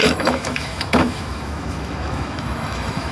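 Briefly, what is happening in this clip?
A walk-behind petrol lawn mower being tipped back over onto its wheels on concrete.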